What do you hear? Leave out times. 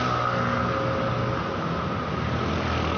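Street traffic: motor scooters and cars pulling away from a traffic light and driving past.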